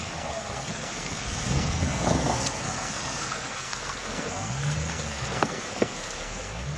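Volvo XC70 all-wheel-drive estate driving through deep mud and water, its engine revving up and falling back three times while mud and water slosh and splash around the tyres.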